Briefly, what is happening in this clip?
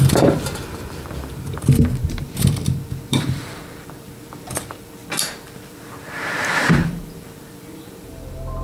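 Fabric being handled and cut with scissors on a table.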